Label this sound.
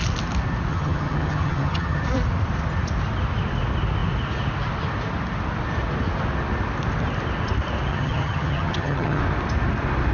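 wind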